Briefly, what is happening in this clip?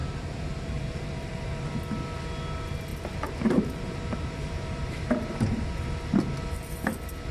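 Steady drone of running HVAC machinery.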